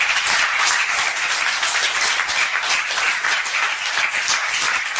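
Audience applauding: many hands clapping together, starting suddenly and going on steadily.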